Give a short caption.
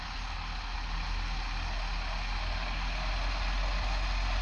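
Diesel box lorry driving slowly through deep floodwater, its engine getting louder as it approaches.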